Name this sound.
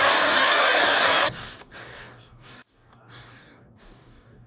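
breathing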